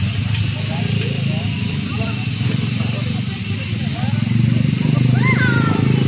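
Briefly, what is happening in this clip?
Small ATV engine running steadily at a distance as the quad bike circles a dirt track.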